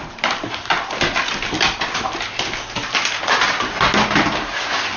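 Dogs tearing and chewing at Christmas wrapping paper and plastic packaging: irregular crinkling and rustling.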